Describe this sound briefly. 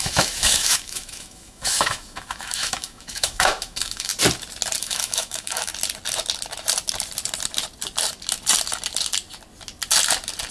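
Plastic wrapping being torn and crinkled as a trading-card box and its packs are opened, in a series of rustles.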